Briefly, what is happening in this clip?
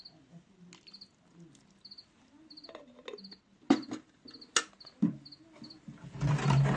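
Water poured from an aluminium kettle into a small plastic bottle, the gurgle rising in pitch as the bottle fills, with sharp clicks as the plastic and the kettle lid are handled.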